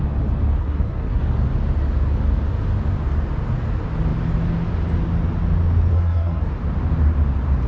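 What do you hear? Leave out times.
Busy city street traffic: cars and buses running past in a steady rumble.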